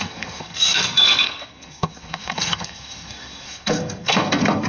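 Loose pieces of rusty sheet steel, freshly cut out of a truck's cab floor, clinking and scraping as they are picked up and handled, in a few short flurries with one sharp clink a little past one and a half seconds in.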